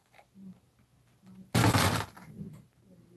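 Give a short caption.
Handling noise.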